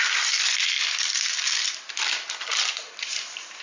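Cardboard jigsaw puzzle pieces clattering and rustling onto a table as they are tipped out, densest in about the first second, then a few separate short clatters as the pile is spread by hand.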